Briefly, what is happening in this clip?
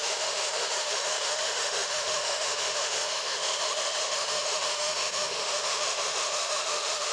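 Continuous radio static from a handheld spirit box sweeping through stations, with faint low humming tones that come and go beneath it, which the ghost hunters take for a spirit humming.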